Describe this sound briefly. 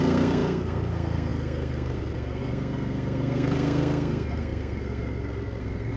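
Honda Africa Twin's parallel-twin engine riding through the gears: the revs climb and drop back several times, changing pitch in steps as gears are shifted on the manual gearbox.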